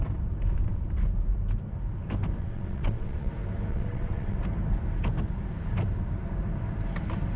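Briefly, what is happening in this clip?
Interior of a car driving on rain-wet streets: steady low road and engine rumble, with scattered light ticks and taps.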